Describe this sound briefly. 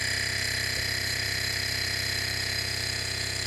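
Small model Stirling hot-air engine running steadily on its alcohol burner, its flywheel spinning and driving a little DC motor by a belt: a continuous high-pitched mechanical whine with a fast, even rattle.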